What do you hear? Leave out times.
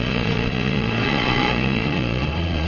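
Suzuki SV650S's 645 cc V-twin engine running hard on a track lap, its pitch climbing under acceleration and dropping off on braking into corners several times, over a steady rush of wind.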